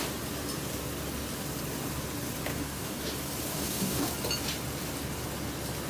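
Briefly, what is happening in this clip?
Steady hiss of a working Chinese restaurant kitchen, like frying at the stations, with a few light clicks and clinks of utensils.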